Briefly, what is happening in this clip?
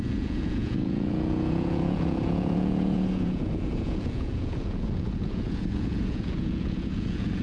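KTM 790 Adventure R's parallel-twin engine heard from the rider's seat, revving up and down with the throttle several times and holding steady between the bursts, over constant wind and tyre noise.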